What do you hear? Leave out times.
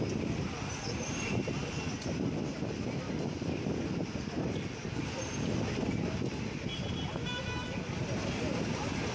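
Downtown street traffic heard from above: a steady din of engines and voices.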